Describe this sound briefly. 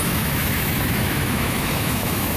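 Cars driving through deep slush, their tyres hissing and spraying wet snow, over steady street traffic noise.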